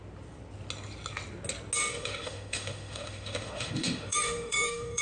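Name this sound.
glass bowl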